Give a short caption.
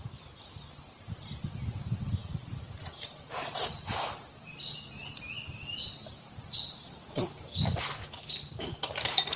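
Scattered faint metallic clicks and taps from the rocker arms of a Komatsu grader's six-cylinder diesel engine being rocked by hand to feel for valve lash. Birds chirp briefly in the background.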